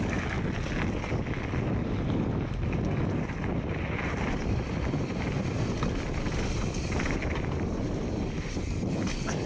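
Wind rushing over the microphone, loud and steady, on a mountain bike moving down a trail, with scattered small knocks and rattles.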